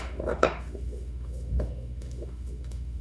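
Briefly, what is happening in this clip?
A Chihuahua–fox terrier puppy gnawing a Nylabone chew stick: irregular clicking and crunching bites of teeth on the hard chew, in clusters.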